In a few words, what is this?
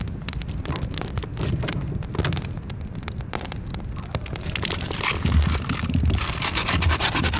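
scrubbing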